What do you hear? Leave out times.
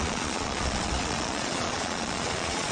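Muddy storm runoff rushing steadily down a small woodland stream channel, its flow swollen by hurricane rain.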